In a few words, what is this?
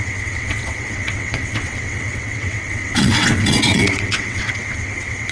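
soldering iron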